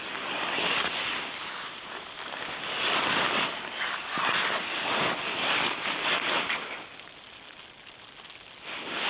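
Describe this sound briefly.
Crinkling and rustling of an inflatable sleeping mat's nylon fabric and a padded jacket as a person lies down on the mat and shifts about on it, coming in uneven bursts with a few sharp clicks and quieter pauses between.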